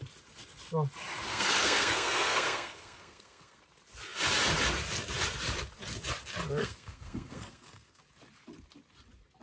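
Unhusked rice grain pouring out of one woven plastic sack into another, in two rushes of about two seconds each, with the plastic sacks rustling.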